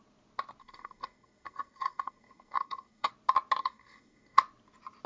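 Small irregular plastic clicks and scrapes as a round LED puck light is pressed and slid into the back of a 3D-printed plastic puck, with a few sharper clicks near the end.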